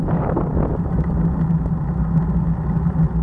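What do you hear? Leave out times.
Wind rumble and road vibration on a bicycle-mounted Cycliq camera rolling over rough, cracked asphalt: a steady low drone with a constant hum underneath.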